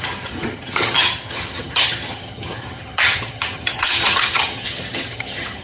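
Cat-grooming tools being used and handled: short, sharp brushing or scraping strokes about a second apart, then a quick run of light clicks about four seconds in, over a steady low room hum.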